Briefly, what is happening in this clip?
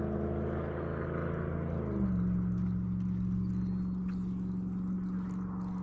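An engine running with a steady drone.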